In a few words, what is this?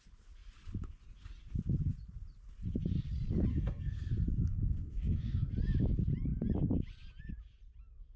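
goat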